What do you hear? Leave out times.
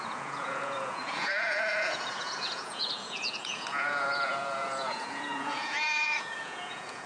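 Sheep in a grazing flock bleating, ten or so separate calls spread through, some with a quavering pitch.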